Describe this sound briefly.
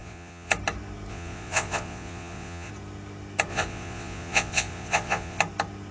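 Small push buttons on a homebuilt Si5351 oscillator clicking as they are pressed, in short irregular runs and pairs, while its frequency is stepped. A steady low hum sits underneath.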